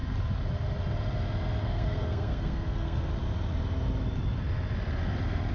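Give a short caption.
Motorcycle under way at road speed: steady engine running beneath a heavy, even rush of wind noise.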